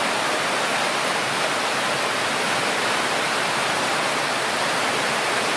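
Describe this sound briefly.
Stream water flowing steadily, a loud even rush with no breaks.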